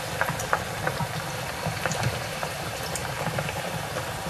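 Chicken wings deep-frying in a pot of hot oil: a steady bubbling sizzle with scattered small crackles and pops.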